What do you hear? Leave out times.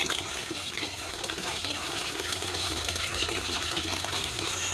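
Water running and splashing steadily as long green chili peppers are washed by hand in a plastic basin of water.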